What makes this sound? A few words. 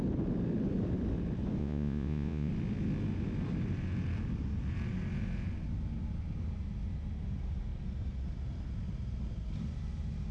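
motorcycle engine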